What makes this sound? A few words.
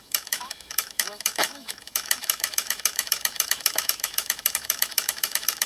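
rotary switch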